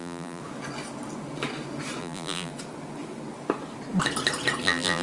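Chopsticks and tableware clicking and tapping at a table: a few light taps, then a quick run of sharp little clicks about three and a half seconds in.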